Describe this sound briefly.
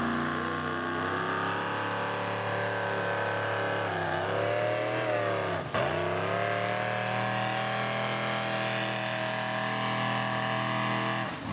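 Pulling tractor's engine running at high revs under load as it drags a weight transfer sled down the track.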